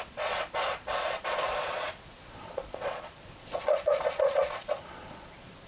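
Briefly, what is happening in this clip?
Charcoal stick scratching across drawing paper in strokes.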